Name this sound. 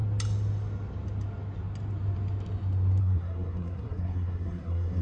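hum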